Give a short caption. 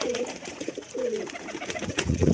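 A flock of domestic pigeons cooing over and over, many low rolling coos overlapping one another, with scattered sharp clicks among them.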